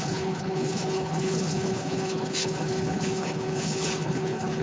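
Airbus A320 cabin noise with the jet engines at idle on the ground: a steady hum and rumble with a constant droning tone. A short click about halfway through.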